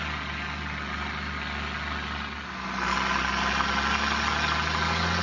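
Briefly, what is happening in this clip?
Diesel engine of a 400 hp Fendt 824 tractor working hard under load while hauling a loaded three-axle trailer, its note rising and falling with revs as it passes.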